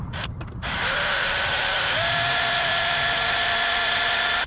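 Cordless drill boring a hole through a metal plate: a steady motor whine after a few short knocks as the bit is set, its pitch stepping up slightly about two seconds in, then stopping abruptly near the end.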